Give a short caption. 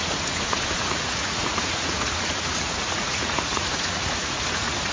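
Steady rain falling, with scattered single drops ticking now and then.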